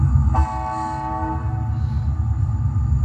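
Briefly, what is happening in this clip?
HO-scale model diesel locomotive in Rio Grande livery running past with its onboard sound: a steady, pulsing low diesel engine rumble.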